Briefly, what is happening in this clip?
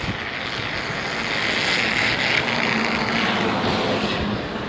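City street traffic: vehicles running past steadily.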